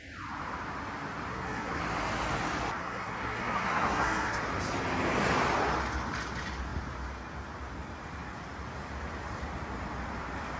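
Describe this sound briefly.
Heavy road traffic of medium and large diesel trucks passing close by one after another: engine rumble and tyre noise on asphalt, swelling and fading as each truck goes past.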